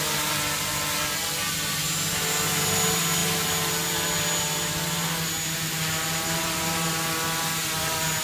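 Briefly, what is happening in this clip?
A 3D-printed quadcopter's four electric motors and propellers buzzing steadily as it hovers, a hum of several tones that shifts a little in pitch as it holds position.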